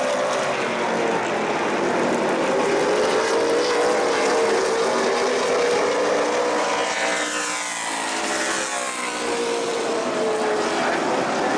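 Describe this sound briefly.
Field of super late model stock cars racing on a short oval, their V8 engines running hard. The engine notes rise and fall in pitch again and again as the cars come past and go through the corners.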